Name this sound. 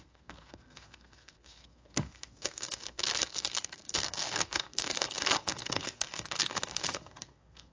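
card pack wrapper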